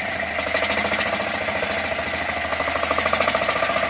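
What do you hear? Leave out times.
Small fishing boat's engine running steadily while the boat is underway.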